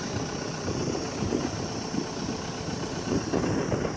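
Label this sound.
excavator engine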